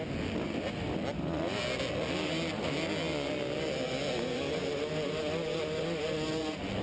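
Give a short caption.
250-class motocross bike engine revving hard, heard from the rider's helmet camera. Its pitch rises and falls again and again with throttle and gear changes, with other bikes' engines close by.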